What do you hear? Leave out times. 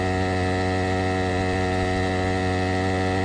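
Stihl MS460 chainsaw's single-cylinder two-stroke engine, mounted on a motorized bicycle, running at a steady cruising throttle: an even, unchanging drone that holds one pitch throughout.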